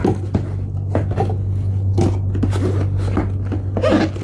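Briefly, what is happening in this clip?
Cardboard product packaging being handled and opened by hand: scattered taps, scrapes and rustles as the outer box is worked open and a white inner box is taken out.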